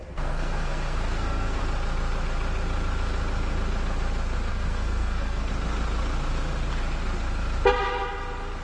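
A car horn gives one short toot about seven and a half seconds in, over a steady low rumble that starts abruptly just under half a second in.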